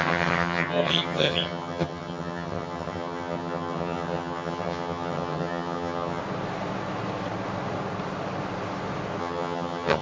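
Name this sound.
tennis rally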